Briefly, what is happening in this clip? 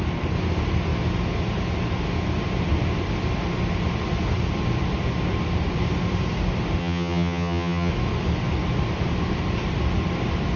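Interior running noise of a JR 205-0 series electric multiple unit: traction motors and wheels on rail, a steady rumble with a constant hum.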